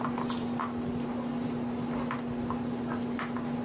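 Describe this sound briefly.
A plastic spatula knocking and scraping against a bowl as a mixture is stirred by hand, in irregular clicks, over a steady low hum.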